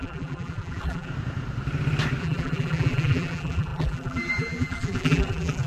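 A motorcycle engine running close by, a steady low pulsing rumble that grows a little louder, with a brief thin high tone about four seconds in.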